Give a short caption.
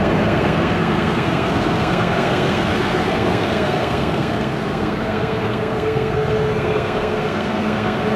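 Jet engines of a Ryanair Boeing 737 running at low taxi power.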